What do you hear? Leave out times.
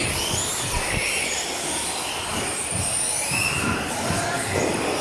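Several radio-controlled off-road racing buggies running together, their motors whining in overlapping rising and falling pitches as they accelerate and brake around the track.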